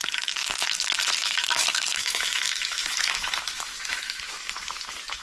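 Coral trout wings and skin frying in hot oil in a frying pan: a steady sizzle full of sharp crackles and pops, easing off in the second half.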